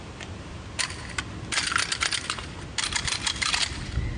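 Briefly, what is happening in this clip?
Handgun slides being racked and magazines worked while clearing a double-feed malfunction: several quick runs of sharp metallic clicks and clacks.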